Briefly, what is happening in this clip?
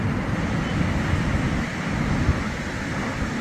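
Sea surf washing on the shore, with wind gusting on the microphone.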